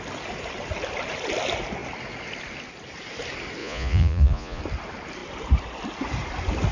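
Small waves lapping and trickling over a shallow, stony, seaweed-covered shore, with brief low rumbles of wind on the microphone about halfway through.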